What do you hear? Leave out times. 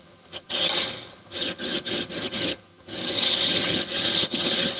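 Thin aluminium drink cans rubbing and scraping as one is slid inside the other, a cut-down can tried as a piston in a can cylinder, with light ticks between.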